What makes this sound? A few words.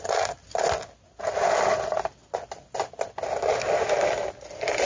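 snack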